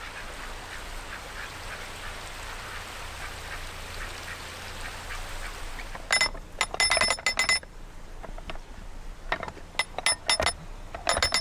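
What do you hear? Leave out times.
Lock paddle gear being wound up with a windlass.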